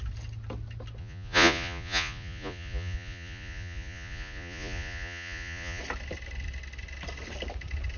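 Dry branches snapping and knocking as firewood is broken and gathered by hand, with two loud cracks close together about one and a half seconds in and lighter clicks of wood after. A steady high-pitched drone runs in the background from about two and a half seconds in.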